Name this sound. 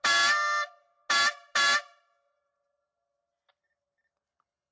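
air horn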